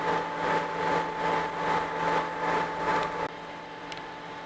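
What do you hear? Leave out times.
Copper Chef induction cooktop heating a pot of water on medium: a steady high-pitched whine with a fan hum.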